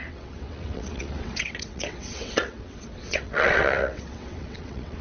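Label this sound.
blowing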